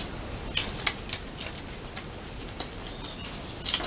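Paper stickers being handled: a Panini sticker peeled from its backing and laid on the album page, giving a handful of short, crisp paper crackles, the loudest about a second in and another just before the end.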